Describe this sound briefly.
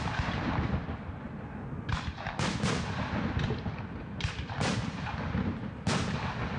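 Aerial firework shells bursting in a steady barrage.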